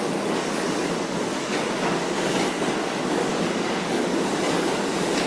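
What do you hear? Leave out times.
New York City subway train running past the station platform.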